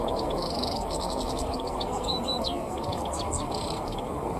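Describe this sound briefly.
European goldfinch singing: several phrases of rapid, high twittering and trills, heard fairly faint over a steady low background noise.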